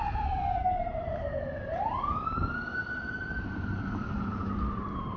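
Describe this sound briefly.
An emergency vehicle siren on a wail pattern.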